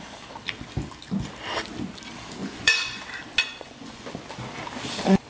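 Eating sounds at a dinner table: chewing, with a few short clicks of a fork against a plate and a brief crunch about two and a half seconds in.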